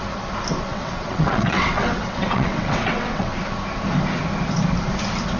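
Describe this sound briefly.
719-series electric train standing with a steady low hum.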